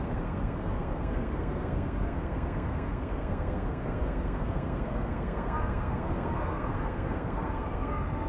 wind in cathedral tower, Torun Poland
wind in the cathedral tower
7 April 2011, 14:36